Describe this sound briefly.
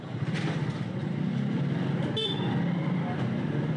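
Motorcycle engine running steadily at low speed, with three short horn toots.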